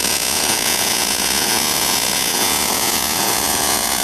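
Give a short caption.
Gas-shielded MIG welding arc sizzling steadily while a regular bead is laid with the torch at normal height.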